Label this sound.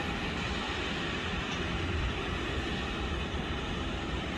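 jet engine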